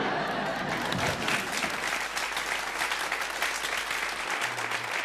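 Studio audience applauding, starting abruptly and holding steady.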